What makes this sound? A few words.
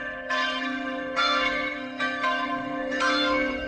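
bells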